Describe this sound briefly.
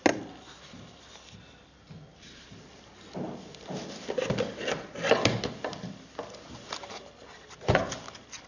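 Handling noise from unboxing: a small cardboard box and its insert rubbing, scraping and flapping in the hands, with sharp knocks as the scope and packaging are set on a wooden table.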